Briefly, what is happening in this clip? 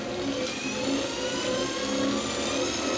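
G.Paniz 3 kg dough mixer running at its slow speed, its hook kneading bread dough.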